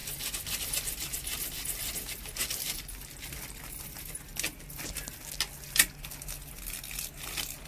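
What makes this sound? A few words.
hacksaw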